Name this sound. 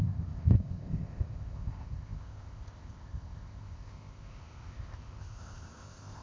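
road traffic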